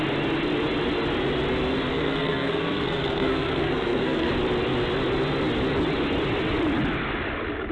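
Syma X5C-1 quadcopter's small brushed motors and propellers whining steadily, heard from the drone's own camera. The whine fades near the end as the motors slow down with the drone at the bench.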